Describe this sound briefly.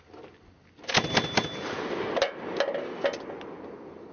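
Mk 19 40 mm belt-fed automatic grenade launcher firing several short bursts of a few rounds each, the rounds coming in quick succession.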